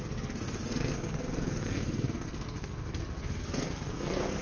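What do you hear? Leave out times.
Trials motorcycle engine running at low speed, its revs rising and falling as the bike is ridden.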